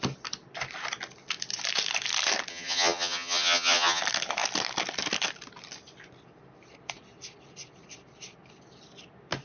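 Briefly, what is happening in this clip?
Foil trading-card pack wrappers crinkling and tearing open by hand in three long bouts.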